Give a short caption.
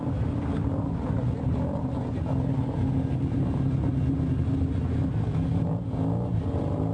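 Loud aftermarket exhausts of classic Japanese cars pulling away slowly one after another, among them a first-generation Mazda RX-7 with its rotary engine and a Datsun B110 Sunny coupe.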